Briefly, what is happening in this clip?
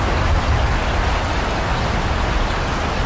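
Steady rain falling, an even hiss of drops.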